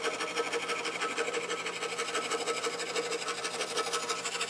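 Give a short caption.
DeWalt scroll saw running, its thin blade cutting intricate curves in plywood with a steady rapid buzz.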